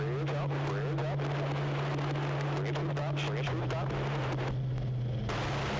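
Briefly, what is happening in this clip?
Race car engine running at a steady high pitch, heard from inside the cockpit.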